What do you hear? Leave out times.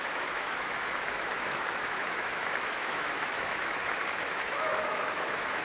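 Audience applauding steadily in a reverberant church after a concert.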